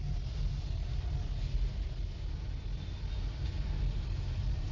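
Fiat Argo heard from inside the cabin while driving on a wet road: a steady low rumble of engine and tyres under an even hiss of water washing over the windscreen.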